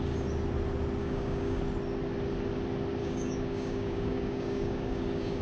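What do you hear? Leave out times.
Steady vehicle running noise.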